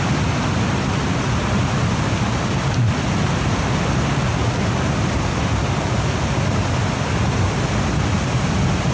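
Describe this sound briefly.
Waterfall and fast-moving creek water making a steady, even rush, with a few brief knocks scattered through it.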